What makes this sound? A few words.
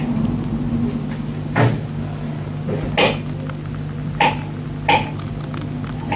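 rat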